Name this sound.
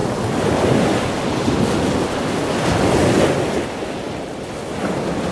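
waves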